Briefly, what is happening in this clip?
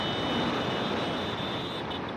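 Wind rushing over the microphone of a moving motorcycle, with the bike's engine and tyre noise underneath.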